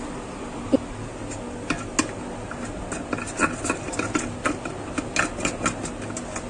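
Metal spoon stirring a thick spice marinade in a stainless steel bowl, clinking and scraping against the steel in quick irregular ticks. The ticks are sparse at first and come thick and fast from about halfway.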